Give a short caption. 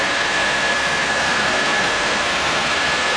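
Steady engine and airflow noise inside a small aircraft's cabin in flight, with a constant high-pitched whine running through it.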